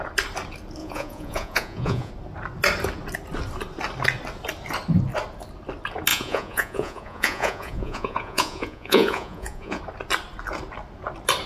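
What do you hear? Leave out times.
Close-miked chewing and biting of beef and fufu: wet smacking with irregular crunchy clicks.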